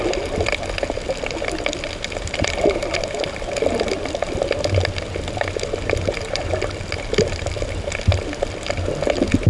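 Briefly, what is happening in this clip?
Underwater recording.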